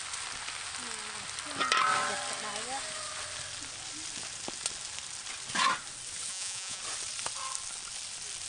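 Fried rice sizzling steadily in a large wok as it is stirred and scooped out with a metal spatula, with a short loud scrape about six seconds in. Short calls break in about two seconds in and again near the end.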